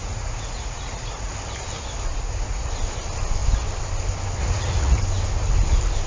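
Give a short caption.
Outdoor ambience: a steady low hum and rumble with faint high chirps.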